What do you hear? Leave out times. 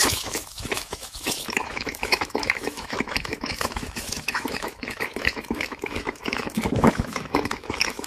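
Close-miked chewing and biting of fried chicken: a dense, irregular stream of wet smacks and crunchy clicks, with louder bites now and then.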